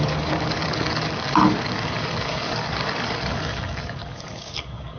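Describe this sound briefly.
Wooden spoon stirring a simmering tomato sauce of cucuzza squash greens (tenerumi) in an aluminium pan, with the sauce bubbling and sizzling and a few sharp knocks.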